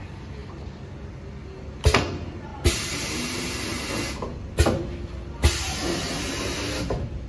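HN-520G pneumatic cardboard grooving machine running two grooving cycles. Each cycle is a sharp clack with a short burst of air, then about a second and a half of steady hissing as the air-driven grooving carriage runs across the board.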